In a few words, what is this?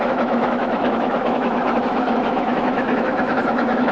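steam locomotive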